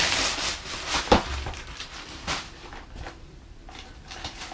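Black plastic bag crinkling loudly for about a second as a long cardboard box is pulled out of it, then a sharp knock and lighter rustling and tapping as the cardboard box is handled.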